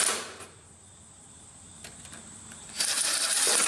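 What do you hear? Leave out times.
Cordless impact driver hammering down engine oil pan bolts one after another.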